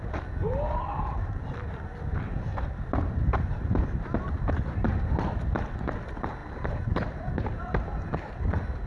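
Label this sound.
footsteps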